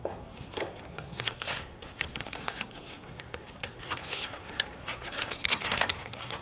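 Sheets of writing paper rustling and crinkling in the hands as a folded letter is opened and handled, in a run of irregular crackles.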